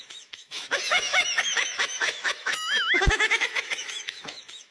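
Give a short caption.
Laughter in quick runs of short bursts.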